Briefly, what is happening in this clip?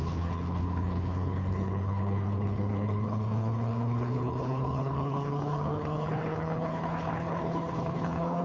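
Motorcycle engine running at steady revs.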